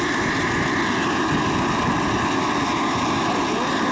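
Turbine-powered radio-controlled scale MD 500E helicopter hovering low, its five-blade rotor and engine running with a steady high tone over a rushing noise.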